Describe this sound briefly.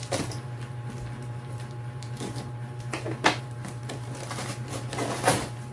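Cardboard box being opened by hand: flaps pulled back and taped seams torn.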